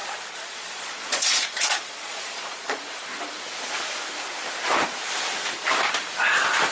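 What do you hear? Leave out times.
Rustling and scattered clicks and knocks of a person moving about and handling things at a desk.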